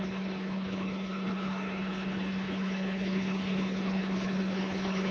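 A steady low hum with an even rushing noise beneath it, growing slightly louder toward the end, from a machine running without pause.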